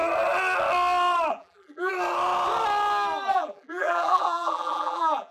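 Super Saiyan-style power-up screaming: three long, loud, drawn-out yells, each falling in pitch as it dies away, with a fourth starting near the end.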